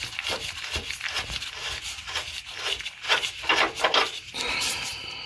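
Gloved fingers rubbing and scraping on metal while working a freshly loosened bolt on a rusty bumper bracket: a run of faint scratchy scrapes, brighter about three to four seconds in.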